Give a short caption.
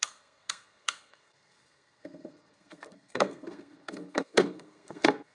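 A series of sharp knocks.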